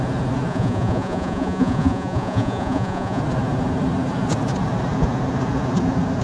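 A steady low engine drone, with a few faint clicks in the second half.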